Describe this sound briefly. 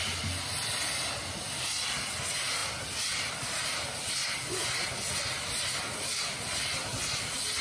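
Castillo fireworks tower burning.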